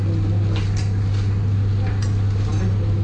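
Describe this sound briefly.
Cashews deep-frying in hot oil in an iron kadai, hissing, while a metal skimmer stirs them and clinks against the pan several times. A steady low hum runs underneath.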